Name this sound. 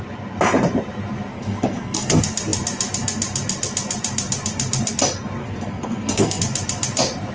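gas stove igniter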